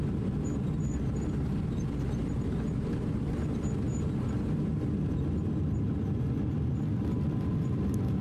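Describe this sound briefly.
Cabin noise of a Boeing 777-300 rolling along a wet runway after landing: a steady low rumble of engines and wheels.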